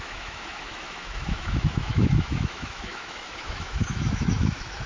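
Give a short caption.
Steady rush of running water, like a mountain stream.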